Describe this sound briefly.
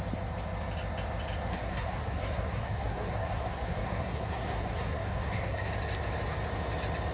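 Norfolk Southern diesel-electric locomotive engine running as a slow freight train rolls past.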